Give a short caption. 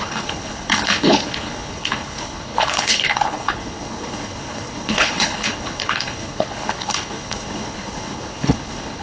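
Gritty potting mix being scooped with a spoon and poured into a plastic plant pot to bury a Zamioculcas tuber while repotting.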